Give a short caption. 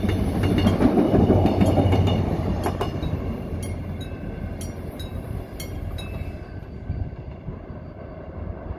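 Korail Mugunghwa-ho passenger train hauled by a diesel locomotive going by close.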